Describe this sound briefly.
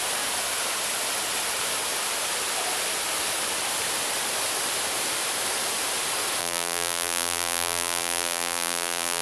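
Small waterfall falling onto rock and into a pool: a steady, even rush of splashing water.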